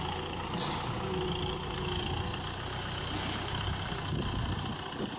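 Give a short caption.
Kubota M6040SU tractor's diesel engine running as its front blade pushes loose soil, with a few short knocks.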